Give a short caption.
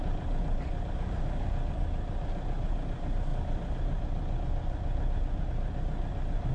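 A vehicle engine running steadily with road noise: a continuous low rumble that does not change through the stretch.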